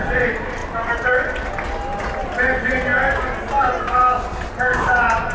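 Distant speech over stadium loudspeakers, the referee's penalty announcement, faint against the crowd ambience of an open-air stadium.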